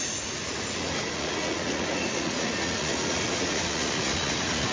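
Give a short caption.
Freight cars rolling past on steel wheels.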